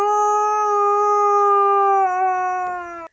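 A dog's single long howl, held at a nearly steady pitch for about three seconds, then cut off abruptly.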